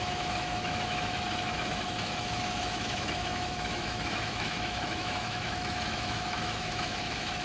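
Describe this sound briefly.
Ballast regulator running and working the track ballast.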